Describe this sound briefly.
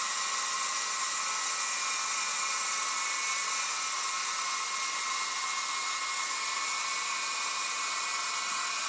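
Toy RC helicopter's small electric motors and rotors whirring in a steady high whine as it spins around on a tabletop without taking off.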